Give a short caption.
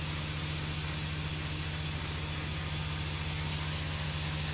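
Grain vacuum running, a steady machine drone with a high whine over it, moving soybeans.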